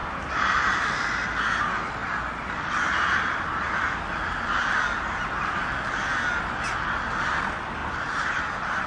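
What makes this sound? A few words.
crow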